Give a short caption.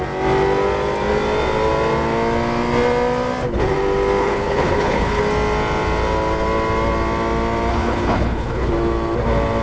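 Holden Torana touring car's V8 engine, heard from inside the car under race load. The pitch falls as the car brakes and slows for a corner.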